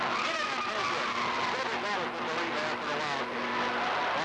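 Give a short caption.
Basketball sneakers squeaking on a hardwood gym floor in many short chirps, with a basketball bouncing and a crowd's steady background noise and voices.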